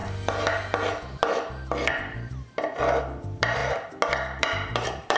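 A metal spoon scraping chopped onion off a wooden cutting board into a plastic bowl, a quick run of scrapes and taps about three a second.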